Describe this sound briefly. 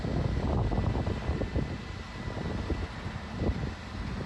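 Crane truck's engine running steadily.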